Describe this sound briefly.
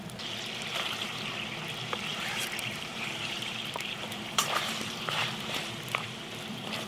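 Diced pork and onion sizzling in a black wok, stirred with a utensil that clicks and scrapes against the pan.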